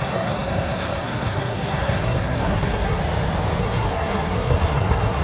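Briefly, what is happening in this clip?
Boeing 747 four-engine jetliner on final approach.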